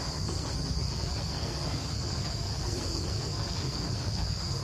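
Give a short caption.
Steady high-pitched insect chorus, one unbroken drone, over a constant low rumble. A few sharp clicks.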